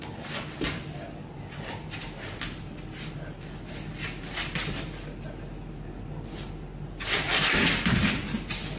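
A dog and a cat play-fighting on a tile floor: scattered clicks and scuffs of paws and claws on the tiles, with a louder flurry of scuffling about eight seconds in.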